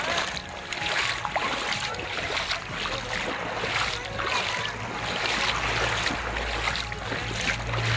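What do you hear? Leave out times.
Small sea waves lapping at the shoreline.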